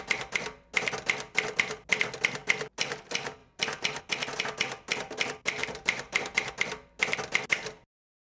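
Typewriter keys clacking in quick runs of strikes with brief pauses between them, the typing stopping near the end.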